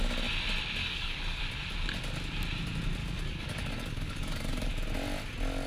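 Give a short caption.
Dirt bike engine being ridden hard on a motocross track, revving up and down as it goes through the gears, with wind rumbling on a helmet-mounted microphone.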